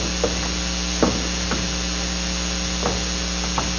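Steady electrical hum and hiss from a church sound system, the sign of a sound-system malfunction. A few scattered soft knocks of equipment handling come through.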